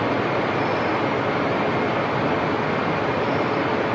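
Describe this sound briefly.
Chicago & North Western passenger (business) cars rolling past a station platform under a train shed: a steady, even noise of wheels running on rail, with no distinct clacks.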